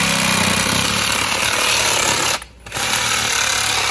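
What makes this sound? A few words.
reciprocating saw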